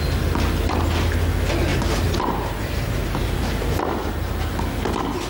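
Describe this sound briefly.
Tennis ball being hit back and forth in a clay-court rally.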